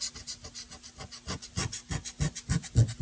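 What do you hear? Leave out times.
Rubber eraser scrubbed back and forth on drawing paper, rubbing out a pencil line.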